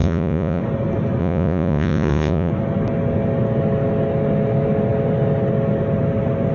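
Steady mechanical hum with a few faint steady tones running under it, and a short knock about two seconds in.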